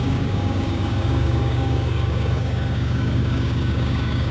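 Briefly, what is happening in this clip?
GE ES44AC diesel-electric locomotive engines (GEVO V12) running with a steady low drone over the rumble of a loaded coal train.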